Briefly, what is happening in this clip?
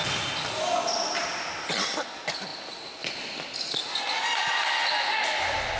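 Futsal match sounds in an echoing sports hall: the ball being kicked and thudding on the court floor.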